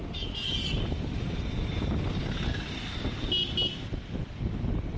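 Riding on a motorcycle in town traffic: a steady low rumble of engine and wind on the microphone, with a vehicle horn tooting about half a second in and two short beeps near four seconds.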